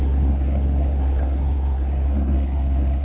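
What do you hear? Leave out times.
2007 Porsche Cayman S's 3.4-litre flat-six idling steadily as it warms up just after starting.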